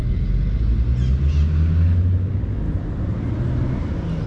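Steady low rumble of nearby road traffic, with one vehicle's engine audibly rising in pitch as it accelerates about a second in.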